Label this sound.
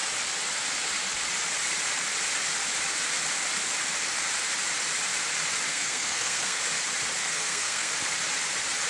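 waterfall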